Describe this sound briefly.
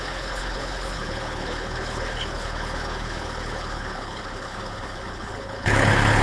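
Willys flat-fender jeep engine running steadily as it drives a dirt trail.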